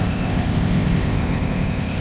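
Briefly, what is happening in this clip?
Engine of the vehicle carrying the camera running steadily as it drives along.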